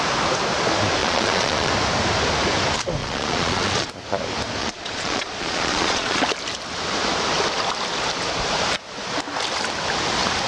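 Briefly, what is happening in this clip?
Shallow river water rushing over rocks in a riffle, a steady dense rush that dips briefly a few times.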